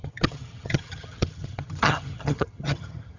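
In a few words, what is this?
basketball dribbling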